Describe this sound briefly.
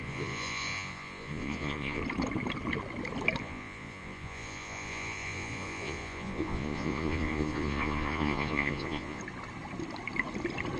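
Scuba diver breathing through a regulator underwater.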